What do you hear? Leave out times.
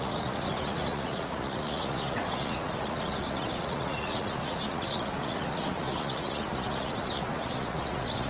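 Outdoor ambience: a steady background hiss with many small birds chirping throughout in quick, dense high notes.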